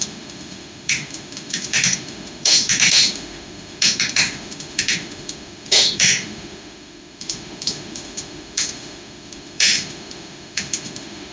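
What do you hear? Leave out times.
Computer keyboard being typed on: short runs of key clicks with pauses in between as a sentence is written out.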